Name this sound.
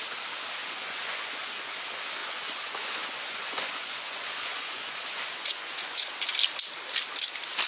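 tent fabric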